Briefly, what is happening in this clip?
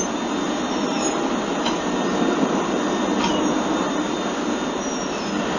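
Keio 7000 series electric train with field-chopper control running, heard on board car 7052 through a flip phone's recorder: a steady rumble of wheels and motors with a few scattered clacks.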